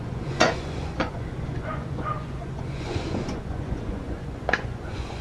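Steel cage parts being handled and set in place: about five light, sharp metallic clicks and taps spread out, the loudest about half a second in, over a steady low hum.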